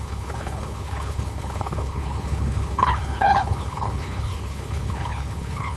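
Common cranes calling in flight: scattered short trumpeting calls, a cluster of louder ones about two and a half seconds in, over a low steady rumble.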